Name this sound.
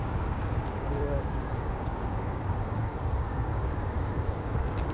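jet airliner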